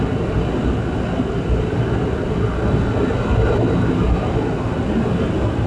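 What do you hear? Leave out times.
ATR 72 turboprop engine and propeller noise heard inside the passenger cabin: a steady rumble as the airliner taxis on low power.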